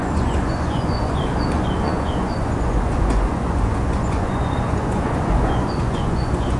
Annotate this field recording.
woodpecker begins his work, the city, the country & me: february 8, 2012